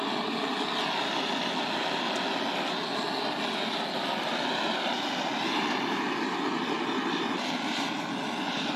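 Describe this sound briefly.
Handheld gas blowtorch flame running steadily as it sears mullet roe on a wire rack: a loud, continuous hiss whose tone slowly wavers.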